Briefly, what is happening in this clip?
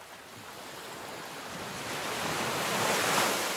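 Sea waves washing.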